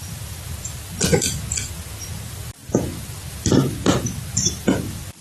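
Hard plastic toy figurines tapping and clicking against a wooden floor as they are handled: a few light clicks a little over half a second in, then four sharper taps in the second half.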